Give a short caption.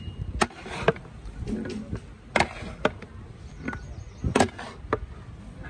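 Large perforated metal ladle (kabgir) knocking and scraping against the rim and sides of a big aluminium cooking pot as a pot of cooked mutton biryani rice is turned over. There are about eight sharp knocks at uneven intervals.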